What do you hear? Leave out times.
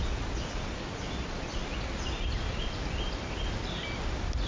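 Outdoor lakeside ambience: a low, gusty rumble of wind on the microphone.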